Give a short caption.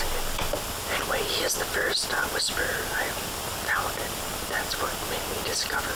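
A person whispering in short phrases with brief pauses, the speech breathy and unvoiced, with crisp hissing 's' sounds.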